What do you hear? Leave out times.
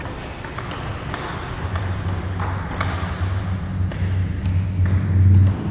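Table tennis rally: the ball clicks sharply off the paddles and the table, over and over at a quick, uneven pace.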